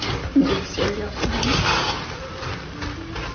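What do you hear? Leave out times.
Silicone spatula stirring and scraping crisp rice cereal through sticky melted marshmallow in a saucepan, an uneven crunchy scraping with a few sharper knocks of the spatula against the pan.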